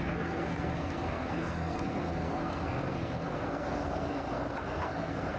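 Race biplane's piston engine running on the ground with the propeller turning, a steady, loud engine note that wavers slightly in pitch.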